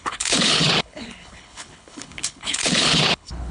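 Two revolver shots about two seconds apart, each a loud blast that stops sharply after about half a second.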